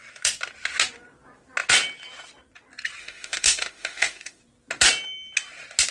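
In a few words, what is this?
toy gun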